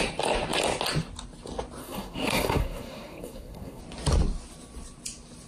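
Scattered light clicks and knocks of hands working a front wheel off a 1/8-scale RC truggy, with a louder knock about four seconds in.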